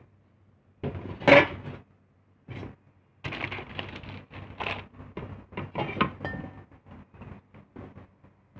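Metal kitchen bowls and pots clattering and clinking as they are picked up and set down. There is a loud clank about one and a half seconds in and a busy run of clinks in the middle, then lighter taps.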